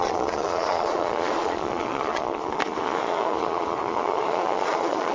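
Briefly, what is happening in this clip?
Skateboard wheels rolling over asphalt, a steady loud rumble with an occasional sharp click.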